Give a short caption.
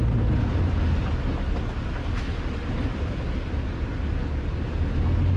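A 2018 Toyota Tundra's V8 running steadily at crawling speed, its 35-inch BFG KO2 tyres rolling over a rutted dirt trail.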